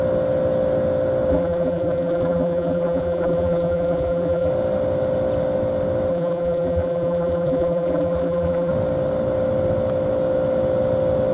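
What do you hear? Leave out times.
Steady machine hum, one strong mid-pitched tone over a few lower ones, unchanging throughout.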